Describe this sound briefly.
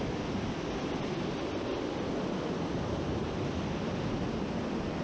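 Whitewater mountain river rushing over boulders.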